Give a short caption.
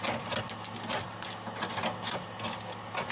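Portable bandsaw cutting through a welded aluminium box section with a worn blade that is about toast.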